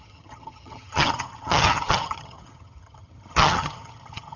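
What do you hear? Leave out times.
Breaking surf washing over the bow of a sit-on-top sea kayak, heard from a camera on the bow.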